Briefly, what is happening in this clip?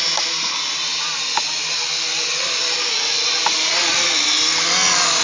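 Holystone HS270 quadcopter's brushless motors and propellers whining, the pitch wavering up and down as the drone manoeuvres, with a few sharp ticks.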